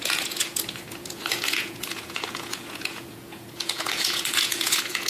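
Parchment paper and a paper doily crinkling and crackling as fingers press and mold them down over a jar lid, in short spells of small clicky crinkles with a quieter pause just past the middle.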